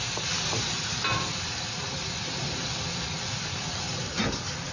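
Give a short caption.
Prawns sizzling in a hot wok as they are stir-fried, with a wooden spatula now and then knocking and scraping against the wok.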